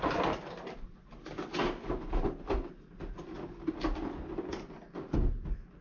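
Toy packaging being handled and put away: a clear plastic tray crinkling and a cardboard box being moved, with irregular knocks. The loudest knocks come about two seconds in and again near the end, the second with a dull thud as the box is set down.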